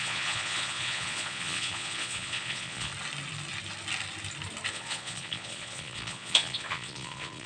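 Mung bean sprout and tuna batter sizzling and crackling in hot oil in a wok as it is pressed flat with a ladle, over a low steady hum. A sharp click stands out about six and a half seconds in.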